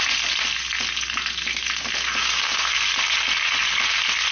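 Fresh curry leaves sizzling in hot coconut oil with popped mustard seeds and a dried red chilli, a South Indian tempering (tadka). The crackle is steady and dense.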